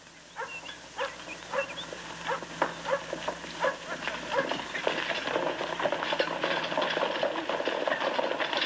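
A dog barks again and again, about once or twice a second, from about half a second in. Around it a clatter of horses' hooves grows louder and denser as a group of horses is ridden in.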